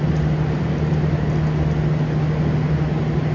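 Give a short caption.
Water running over an acrylic in-channel vent visor and the truck's window glass in a water test: a steady watery noise. A low steady hum sits underneath.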